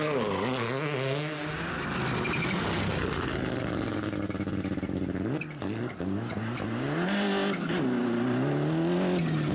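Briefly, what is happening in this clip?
Rally cars driven flat out one after another, among them an Audi quattro with its turbocharged five-cylinder: engines revving hard and loud, pitch climbing and falling again and again through gear changes and lifts, with sharp drops in pitch as cars sweep past. Tyres scrabble and skid on the loose surface.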